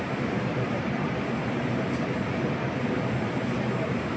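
Steady rumbling noise of a metro train standing at a station platform with its doors open, with a faint click about two seconds in.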